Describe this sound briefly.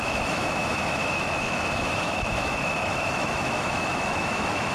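River water rushing over rocky rapids and a small waterfall, a steady rush with a thin high-pitched whine running through it. Two brief clicks break it, where the recording cuts.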